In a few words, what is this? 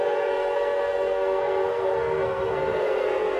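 alert siren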